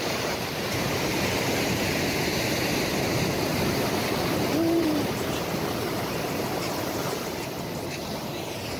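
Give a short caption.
Ocean surf washing onto a sandy beach, a steady rush of breaking waves.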